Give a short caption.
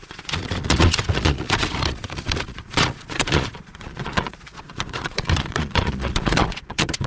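Handling knocks and clicks as the static tubing and port are worked loose.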